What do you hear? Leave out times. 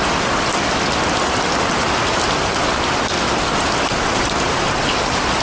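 Steady rain falling, an even hiss sprinkled with many small drop ticks.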